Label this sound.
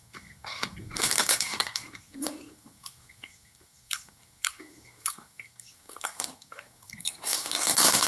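chewing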